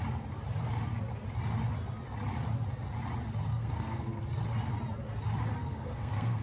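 Monster truck engines idling at the start line with a loud, steady low rumble.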